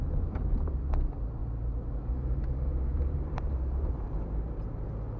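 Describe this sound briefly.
Car driving, heard from inside the cabin: a steady low engine and road rumble that swells and eases with speed, with occasional light clicks.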